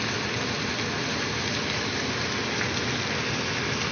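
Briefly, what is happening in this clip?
Chicken breast, green bell pepper and onion frying in sesame oil in a wok: a steady sizzle.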